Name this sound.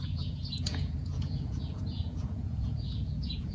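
marker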